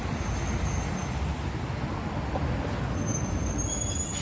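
Road traffic with a city bus close by: a steady low rumble of engines and tyres. A faint high whine comes in twice, and a short hiss sounds near the end.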